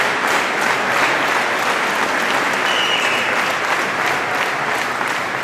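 Audience applauding in a large hall. The clapping fades away toward the end.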